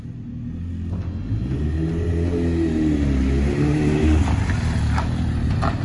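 Sport motorcycle engine growing louder as the bike pulls away and rides past, revving up twice.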